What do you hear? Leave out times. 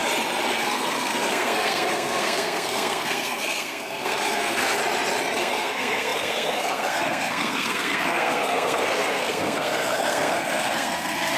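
Gas roofing torch burning steadily as it heats torch-on bitumen felt.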